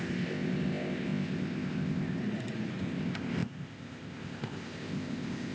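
Steady drone of engines and airflow inside the cabin of an airliner in flight. It drops suddenly about two-thirds of the way through and then builds back up.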